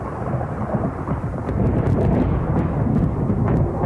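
Thunderstorm: low rolling thunder over steady rain, starting suddenly, with scattered sharp crackles.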